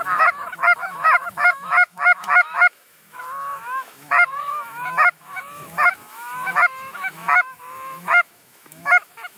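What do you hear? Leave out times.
Goose honking: a rapid, dense run of short honks and clucks, many overlapping.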